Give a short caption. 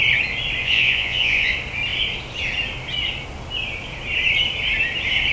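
A chorus of many small birds chirping and twittering without a break, thick overlapping calls with a few higher notes breaking through now and then.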